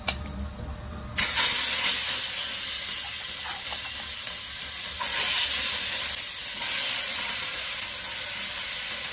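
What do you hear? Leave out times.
Chicken pieces sizzling in hot oil in a stainless steel pot, stirred and turned with a plastic spatula.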